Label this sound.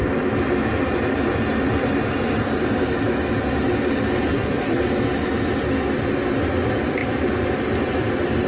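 machine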